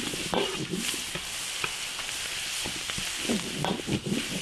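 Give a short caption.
Beef tripe stir-frying in hot oil in an iron wok: a steady sizzle, with frequent short clinks and scrapes as a metal ladle stirs and tosses it against the wok.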